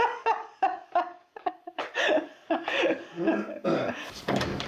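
A woman laughing in quick, high-pitched bursts that fall in pitch, about three a second. About four seconds in, the laughter gives way to a low hum and scattered clatter.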